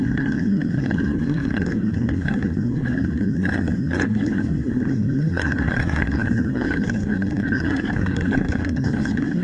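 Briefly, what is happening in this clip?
A car driving on an open road, heard from inside the cabin: steady tyre and engine rumble with a constant high hum over it.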